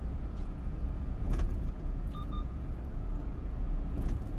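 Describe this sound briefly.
A car driving at expressway speed: steady low tyre and road rumble with engine noise, broken by a few brief knocks.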